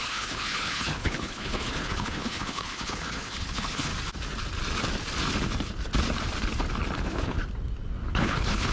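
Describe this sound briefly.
Mountain bike on a rough trail: wind buffeting the microphone with a low rumble and a steady rushing hiss, over which come frequent knocks and rattles from the bike.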